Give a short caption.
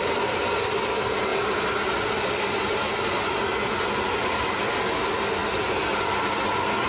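Somoya two-speed, three-heat handheld hair dryer running steadily, a constant rush of blown air with a faint motor whine underneath, as it dries wet hair.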